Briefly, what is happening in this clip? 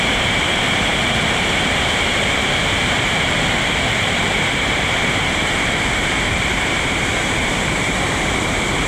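Whitewater rapids on a creek running high: a loud, steady roar of rushing, churning water.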